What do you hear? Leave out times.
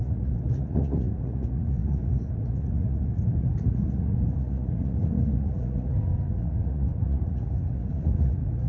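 Shinkansen train running just after departing Tokyo Station, heard from inside the passenger car: a steady low rumble of the moving train, with a few faint clicks.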